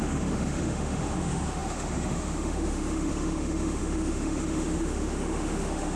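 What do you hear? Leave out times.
Boat's outboard motor running steadily under way.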